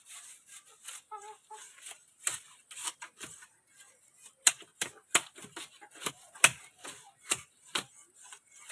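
A knife blade scraping and shaving the sharp edges off a split bagakay bamboo strip, in a run of irregular sharp strokes, the loudest in the second half.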